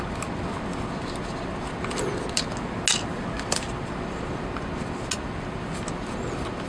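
A flathead screwdriver working a small screw in the metal action of an air rifle: a handful of sharp little clicks of the tip against the screw and metal, the loudest about two and a half seconds in.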